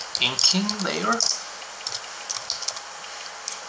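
Computer keyboard being typed on: a quick run of key clicks over the first second and a half, then one more click near the end.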